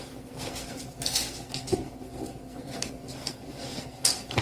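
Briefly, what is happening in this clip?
Scattered small clicks, taps and rustles of blood-draw supplies being handled.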